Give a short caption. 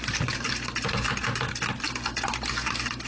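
Metal spoon beating eggs in a plastic bowl.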